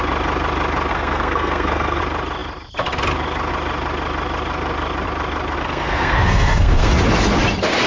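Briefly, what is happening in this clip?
Steady engine-like running drone for a miniature model tractor.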